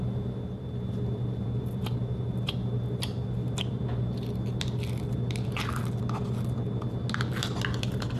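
Thin plastic tub of clear slime being squeezed and tipped out by hand: scattered sharp crackles and pops, thickest between about five and a half and seven and a half seconds in, over a steady low hum.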